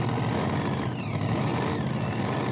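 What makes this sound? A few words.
tractor engine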